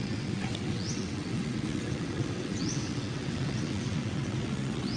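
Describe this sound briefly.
Outdoor ambience.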